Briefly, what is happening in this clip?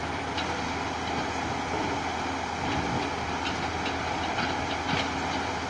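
Tata Hitachi tracked excavator's diesel engine running steadily under load while it digs and loads broken rock.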